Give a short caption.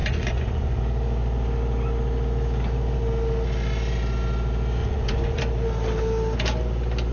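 Kubota KH-60 mini excavator's diesel engine running steadily under load, with a steady whine over it and several sharp knocks as the bucket works a large stump.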